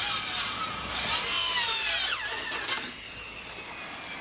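Handheld electric power tool working plywood: its motor whines up to speed, runs, and winds down about two and a half seconds in, then a fainter whine lingers.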